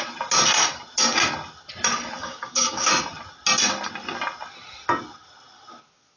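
Metal slotted spatula scraping and clattering in a stainless steel frying pan, stirring mixed nuts (cashews, almonds, pistachios) that are roasting in a little oil. The strokes come in a quick, uneven rhythm of about one every two-thirds of a second and stop about four and a half seconds in.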